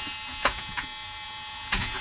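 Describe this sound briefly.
Acorn BBC Master Compact sounding its continuous power-on beep, one steady unbroken tone: the 'continuous beep of death' fault, still there after the chips have been cleaned and reseated. Several short plastic knocks as the keyboard and main board are handled.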